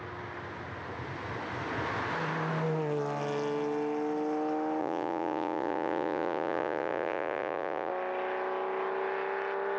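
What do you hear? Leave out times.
Ferrari Testarossa flat-twelve accelerating hard toward and past, its note climbing steadily in one long pull and very loud.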